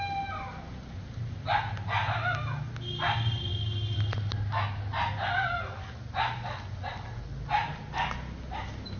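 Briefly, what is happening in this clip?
A dog barking over and over in short bursts.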